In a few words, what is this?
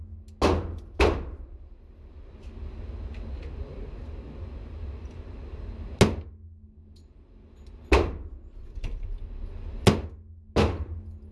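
pistol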